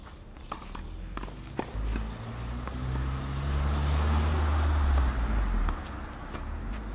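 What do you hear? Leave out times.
Tennis balls struck by racquets and bouncing on a clay court during a warm-up rally.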